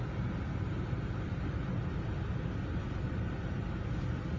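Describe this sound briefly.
Automatic tunnel car wash heard from inside a closed pickup cab: a steady low rumble with water and soap spray rushing over the glass and body, and a few light ticks.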